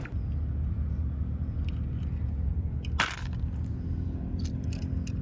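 Steady low outdoor rumble with scattered light clicks and one sharper crack a little over two and a half seconds in.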